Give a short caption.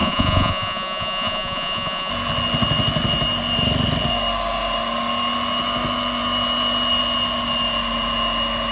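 Electric stand mixer running steadily with its flat beater working a thick dough, a steady motor whine with irregular dull thumps as the dough is churned.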